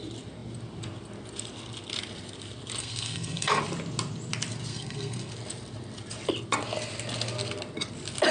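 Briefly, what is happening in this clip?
Hands tying whole spices into a cloth bundle over a ceramic plate: soft handling noise with scattered light clicks against the plate, over a steady low hum.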